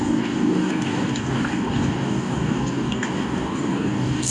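River current flowing and trickling faintly and steadily, with scattered small ticks. Near the end comes a brief, loud rushing hiss.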